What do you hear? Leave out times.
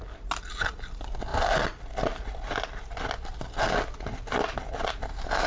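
Compacted white freezer frost crunching as it is bitten and chewed close to the microphone: a dense, continuous run of crisp crackling crunches.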